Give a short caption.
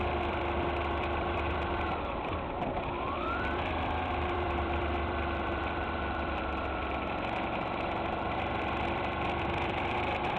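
Twin-cylinder motorcycle engine running on the road, its pitch dropping and climbing again as it shifts through the gears.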